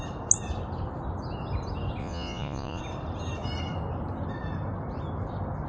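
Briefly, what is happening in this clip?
Wild backyard songbirds chirping, many short calls one after another.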